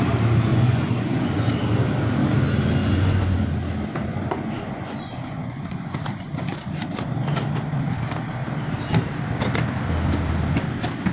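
Steady low background rumble with scattered light clicks and knocks, more frequent in the second half.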